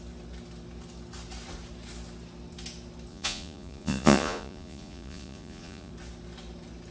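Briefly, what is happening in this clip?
Metal cutlery and cookware clattering at a kitchen sink: a few sharp clinks and knocks.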